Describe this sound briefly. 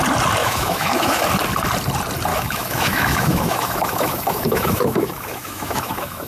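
Kayak paddle strokes in lake water, with splashes, drips and small knocks.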